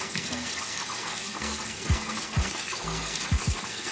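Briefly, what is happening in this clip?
Euro coins clattering and clinking as they are pushed from a metal tray into a coin-counting machine, which takes them in with a dense, continuous rattle.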